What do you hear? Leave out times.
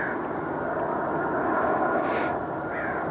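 Steady low background rumble.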